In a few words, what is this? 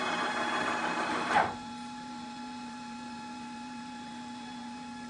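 stepper motor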